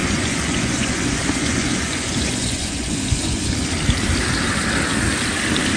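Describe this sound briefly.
Raw ground venison sizzling in hot olive oil in a large metal pot as it starts to brown.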